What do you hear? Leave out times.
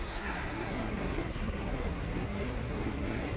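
Radio-controlled model plane's motor and propeller, heard from a camera on board.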